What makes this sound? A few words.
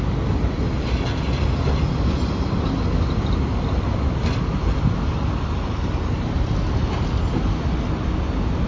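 tram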